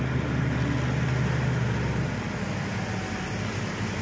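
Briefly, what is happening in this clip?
Shantui SD16 crawler bulldozer's diesel engine running as the machine pushes soil.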